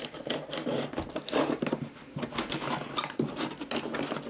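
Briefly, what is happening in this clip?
Scissors snipping through packing tape along the seam of a cardboard box, a continuous run of irregular sharp clicks and crinkles, with the tape proving hard to cut.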